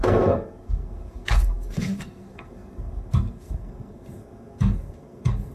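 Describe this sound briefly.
Silkscreen printing tools and equipment being handled.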